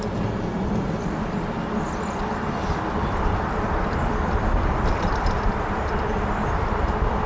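Steady wind noise on the microphone and bicycle tyres rolling on a paved trail while riding, with a few faint ticks.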